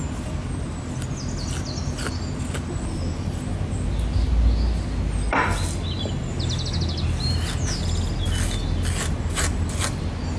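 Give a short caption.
Wooden spoon clicking and scraping against a wooden bowl as spices are stirred into a marinade.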